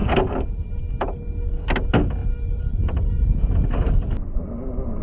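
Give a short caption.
Radio-controlled scale rock crawler's electric motor and gears whining steadily as it climbs over rock.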